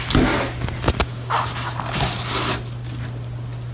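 Handling of a cloth-covered speaker grille board: a sharp click, two lighter taps about a second in, then a brief scraping rustle.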